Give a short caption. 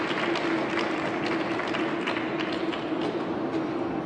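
Thin applause from a small crowd in an ice arena, individual claps standing out, slowly fading, over a steady low hum.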